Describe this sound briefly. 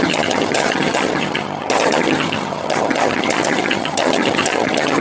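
Four consumer 1.4G comet cakes firing at once: a fast, dense run of launch reports, one on top of the next, starting abruptly and keeping on without a break.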